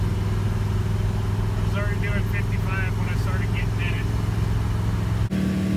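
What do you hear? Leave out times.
A wood-gas-fuelled pickup engine running under load at highway speed, heard from inside the cab together with road noise. The engine note holds steady.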